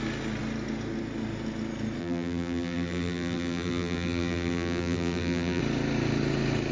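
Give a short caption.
Riding lawn tractor's engine running steadily while mowing grass, growing a little louder and quieter as the tractor moves back and forth across the lawn.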